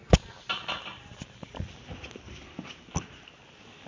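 Handling noise from a phone or camera being moved and put down: a sharp thump about a third of a second in, then scattered knocks and rustles, with another knock near the end.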